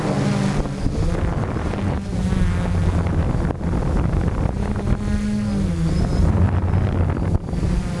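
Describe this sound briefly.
A quadcopter's motors and propellers running close to its onboard camera.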